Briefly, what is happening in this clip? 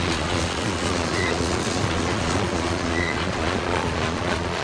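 Freight train of covered hopper and tank cars rolling past, steel wheels clicking over the rail joints in a steady clickety-clack.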